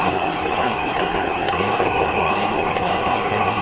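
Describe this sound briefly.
O27-gauge model train running on three-rail track: a steady motor hum over rolling wheel noise, with a few faint clicks.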